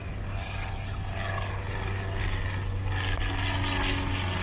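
A steady, even-pitched engine drone, with one sharp click about three and a half seconds in.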